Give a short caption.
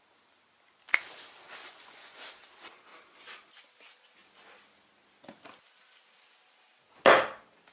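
Unboxing a longboard deck: a cardboard box and its plastic wrapping being opened.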